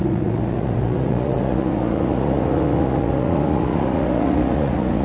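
Nissan Titan Pro-4X's 5.6-litre V8, heard from inside the cab, with a low tone as the truck accelerates. Its pitch climbs slowly, then drops near the end as the automatic shifts up, with tyre and road noise underneath.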